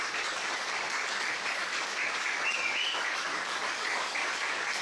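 Large audience applauding steadily, a dense wash of clapping with a short high rising note about halfway through.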